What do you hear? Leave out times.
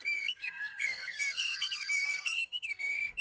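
Several small songbirds singing and chirping at once, a dense chorus of quick warbles, trills and whistled notes that overlap and pause briefly a few times.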